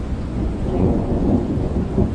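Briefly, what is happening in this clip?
Steady rain.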